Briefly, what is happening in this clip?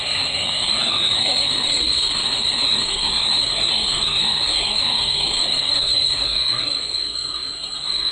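Blade CP electric collective-pitch R/C helicopter spooling up.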